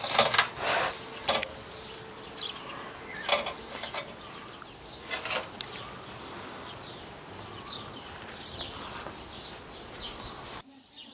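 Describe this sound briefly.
Garden ambience with birds chirping and insects buzzing.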